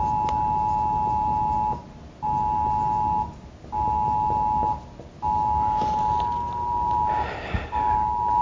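Mobile phone sounding a Wireless Emergency Alert for a flash flood warning. It plays a two-pitch attention tone in the standard alert rhythm: one long tone and two shorter ones, then the same again.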